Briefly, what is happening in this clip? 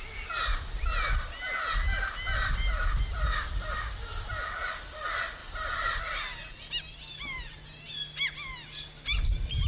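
Birds calling.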